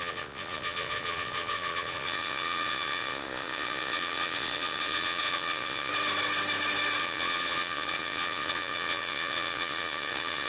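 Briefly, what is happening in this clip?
An old Tanner bandsaw running and cutting through a thick board of reclaimed kauri.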